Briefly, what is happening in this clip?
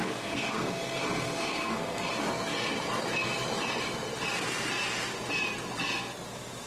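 Narrow-gauge passenger car rolling along the track, its wheels clattering and clicking irregularly over the rail joints.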